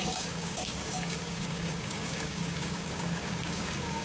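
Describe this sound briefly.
Cornflour-coated soya chunks going into hot oil in a kadai, sizzling as soon as they hit it.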